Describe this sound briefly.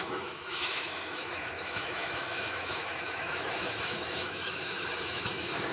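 Gas cutting torch flame running steadily as it cuts a slot through the steel housing of a Maxi spring brake chamber, to let the loaded spring out before scrapping.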